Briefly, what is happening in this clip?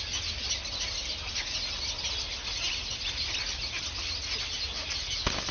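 Many birds calling at once in a dense, continuous high-pitched chatter over a low steady hum.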